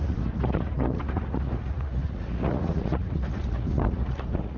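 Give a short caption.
Mountain bike ridden fast downhill over a dry dirt track. Loud, steady wind rush on the camera's microphone, broken by frequent short knocks and rattles from the bike over rough ground.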